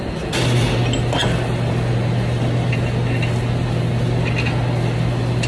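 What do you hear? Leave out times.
Steady low hum in a shop, with a few scattered metallic knocks and clunks as a Ram 1500 steering knuckle, with its hub and brake rotor attached, is moved by hand.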